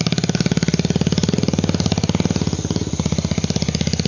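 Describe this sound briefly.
Modified Royal Enfield Bullet single-cylinder motorcycle engine running at low revs while the bike climbs a rough, rocky dirt track. The sound shifts abruptly several times, with stretches of separate, evenly spaced exhaust thumps.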